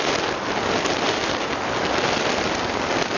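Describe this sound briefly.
Steady rushing noise of a turbine-powered RC sportjet in flight, mixed with wind buffeting the microphone.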